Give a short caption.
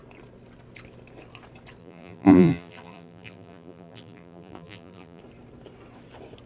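Close-miked chewing: soft wet clicks and small crunches as a man chews a mouthful of food.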